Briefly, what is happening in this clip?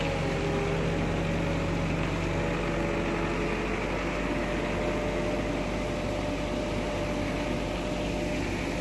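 Diesel engine of an Ajax Argo 4000 self-loading concrete mixer running steadily while it turns its drum and discharges concrete down the chute.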